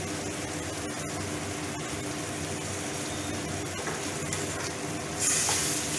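Tomato-chilli masala sizzling steadily in a metal kadai, with a dollop of yogurt just added. About five seconds in, the sizzle grows louder as a spatula starts stirring the yogurt into the hot masala.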